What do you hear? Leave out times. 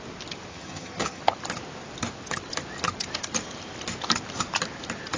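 A spoon clinking and scraping against a stainless steel mixing bowl while stirring an egg and sausage batter, in irregular light clicks.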